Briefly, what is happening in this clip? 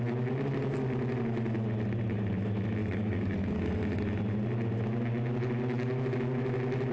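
Electric motors and propellers of a six-rotor hexacopter (750Kv Turnigy brushless motors, 10-inch props) heard from on board, a loud steady drone.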